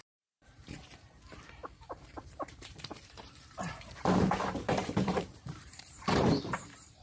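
Chickens clucking while someone works over soil and loose bricks, with small scattered scrapes and clicks. There are two louder scraping strokes, about three and a half and six seconds in, and a shorter one near the end.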